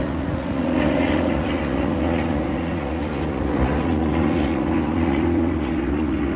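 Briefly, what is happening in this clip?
Distant engine droning steadily, its pitch drifting slowly.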